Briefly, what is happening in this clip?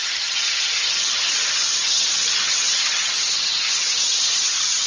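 Ivatt Class 2MT 2-6-0 steam locomotive No. 46512 gives a short whistle.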